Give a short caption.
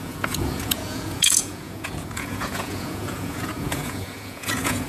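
Plastic casing of a ZTE wifi router being pressed and snapped shut by hand.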